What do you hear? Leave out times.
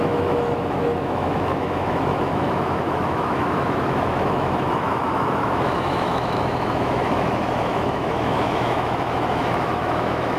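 Diesel engine of a 1996 Freightliner semi tractor running steadily as the truck pulls a hopper trailer slowly past.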